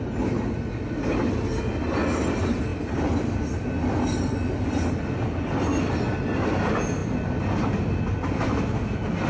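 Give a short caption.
Freight train rolling steadily past a grade crossing: continuous rumble of the cars with the wheels clacking over the rail joints.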